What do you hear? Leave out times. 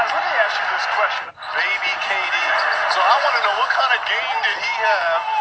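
Audio from a TV broadcast of an NBA basketball game: steady arena crowd noise with commentators' voices over it, and a basketball bouncing on the court.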